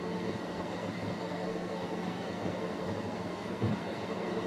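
Steady road and engine noise of a car cruising on the highway, heard from inside the cabin, with a constant low hum and a brief low thump about four seconds in.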